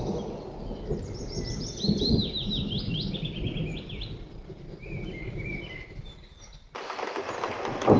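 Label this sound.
thunderstorm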